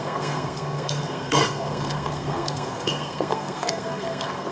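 Scattered light clicks and clinks of a spoon and hands against a plate during a meal, with one sharper clink about one and a half seconds in. A steady low hum runs underneath.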